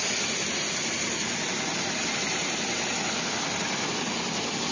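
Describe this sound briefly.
Friends 840 combine harvester running, a loud, steady mechanical drone of engine and threshing machinery that holds even throughout.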